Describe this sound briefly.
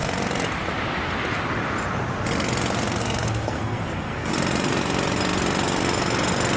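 Street noise dominated by a continuous rapid mechanical rattle.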